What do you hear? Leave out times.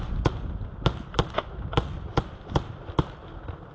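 Aerial firework shells bursting in a display.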